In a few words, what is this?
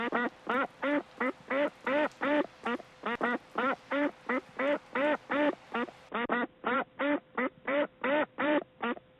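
duck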